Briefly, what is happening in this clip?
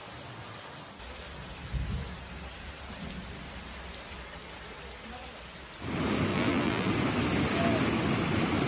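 Heavy rain falling steadily.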